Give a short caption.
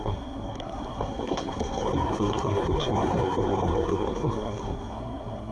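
One Fast Cat exercise wheel with a kitten on it.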